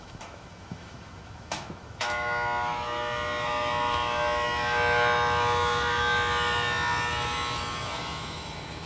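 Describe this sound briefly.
Vintage Manning Bowman Instant Heat electric space heater running.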